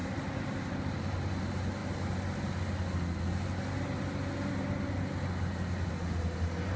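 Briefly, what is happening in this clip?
Caterpillar 320D hydraulic excavator's diesel engine running steadily while the machine digs and pushes soil.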